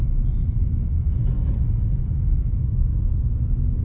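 Steady low rumble of a car's engine and tyre noise heard inside the cabin while it drives through a roundabout.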